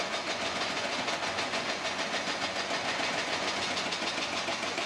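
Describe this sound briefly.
Cat 330D L excavator's diesel engine running steadily as it digs and loads broken concrete, a constant hum over a fast, even pulse.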